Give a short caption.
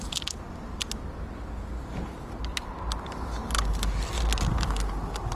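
Clear transfer tape crackling as it is peeled off a vinyl decal stuck on a car's rear window glass.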